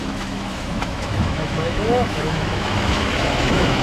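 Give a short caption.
A low, steady rumble like a motor or traffic, with faint distant voices a couple of times.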